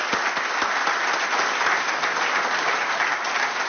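A large seated audience applauding, a dense, steady clapping in a hall.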